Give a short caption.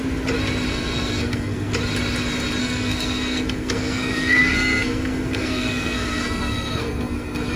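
Jeep Wrangler off-roading at low speed: a steady low hum runs throughout.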